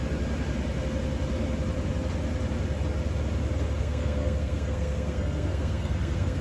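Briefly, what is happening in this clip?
Liebherr mobile crane's diesel engine running with a strong low hum, driving the raised wheels through a freshly fitted remanufactured ZF 6 WG 260 powershift gearbox on a test run.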